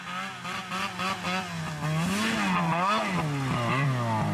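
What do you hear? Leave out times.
Snowmobile engine revving up and down as the sled is ridden through deep snow.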